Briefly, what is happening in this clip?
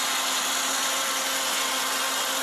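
Orpat mixer grinder's electric motor running at speed, grinding ginger and garlic with a little water in its stainless steel jar: a loud, steady whine.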